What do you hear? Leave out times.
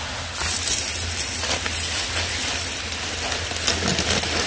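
Small metal coin ornaments on a Hmong costume jingling as the wearer walks, with footsteps and rustling through ferns and undergrowth and a few sharp snaps.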